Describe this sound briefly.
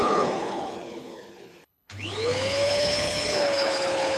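Vacuum cleaner motors switched on and off in turn.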